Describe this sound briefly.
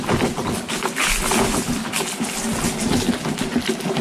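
Wheelchair wheels rolling over a crushed-stone gravel trail: a continuous, irregular crunching and crackling of small stones under the tyres.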